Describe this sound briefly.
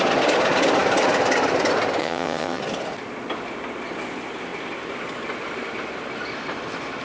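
Class 25 diesel locomotive running in on the platform road.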